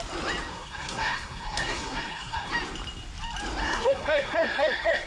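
A pack of rabbit hounds baying on a rabbit's trail: many faint, overlapping short calls at different pitches. About four seconds in, one dog's calls come louder in a quick run of about four a second.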